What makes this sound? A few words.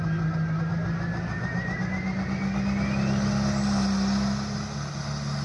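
tractor engine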